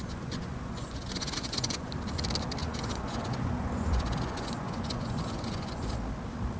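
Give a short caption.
Pen nib scratching across paper in short inking strokes.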